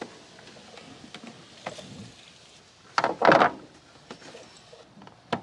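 Hard plastic interior trim piece of a Jeep Wrangler JKU being pried and pulled free of its clips. There are a few light clicks, then a louder scraping rattle about three seconds in and another shortly before the end.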